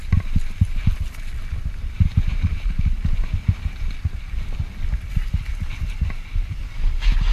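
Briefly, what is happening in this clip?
Yeti SB5 full-suspension mountain bike riding down rough, rocky dirt singletrack, picked up by a chest-mounted camera: a steady, irregular clatter of knocks and thumps from the tyres, suspension and frame over rocks and ruts.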